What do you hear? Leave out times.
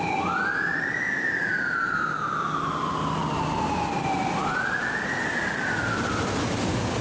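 Fire engine siren wailing.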